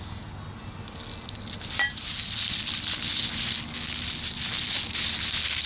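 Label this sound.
bubble wrap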